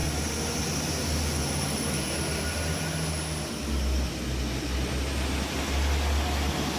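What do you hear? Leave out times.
Alstom Coradia LINT 81 diesel multiple unit running its diesel engines as it pulls out of the station.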